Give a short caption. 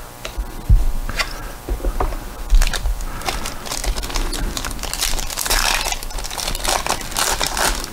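Plastic foil wrapper of a Panini Chronicles baseball card pack being torn open and crinkled by gloved hands.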